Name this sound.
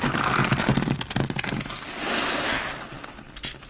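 sponge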